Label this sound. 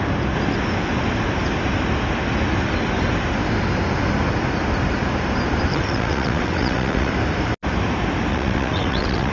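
ambient noise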